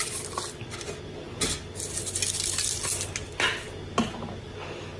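Seasoning shaker shaken over a foil-lined sheet pan: faint crisp ticks of dry herb rub scattering, then a sharp click a little over halfway through as the shaker is set down on the counter, and a second smaller tap soon after.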